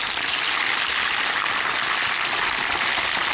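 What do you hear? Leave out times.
Fish frying in hot oil in a pan, a steady sizzle dotted with sharp crackles and pops.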